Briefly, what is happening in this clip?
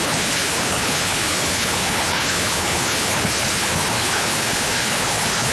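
Loud, steady hiss of noise like static, unchanging in level, spread evenly from low to high pitches.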